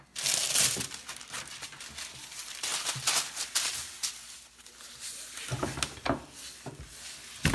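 Paper towels crinkling and rubbing over a wooden workbench as glue drips are wiped up, with three dull knocks in the last few seconds.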